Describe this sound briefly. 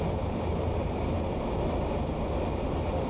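Cessna 172 cabin noise: a steady drone of the piston engine and propeller mixed with rushing air, heard from inside the cockpit.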